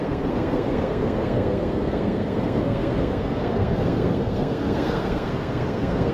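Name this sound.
ocean waves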